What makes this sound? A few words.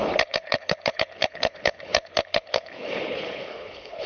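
paintball marker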